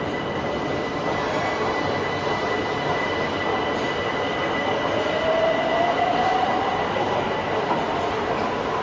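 Subway train noise in a metro station: a steady rushing rumble with a constant high whine. A second whine rises in pitch from about four and a half to seven and a half seconds in.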